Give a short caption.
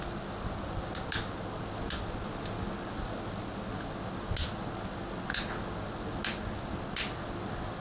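Sharp plastic clicks from the mobile phone's casing and its snap-in clips as the housing is worked apart and pressed together by hand.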